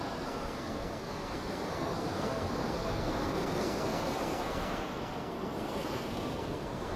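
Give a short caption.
Ocean surf breaking and washing up the sand, swelling and easing as each wave comes in, with wind noise on the microphone.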